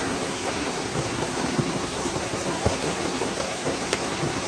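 Small hail pelting a pop-up canopy roof and the pavement around it: a dense, steady patter sprinkled with sharper ticks.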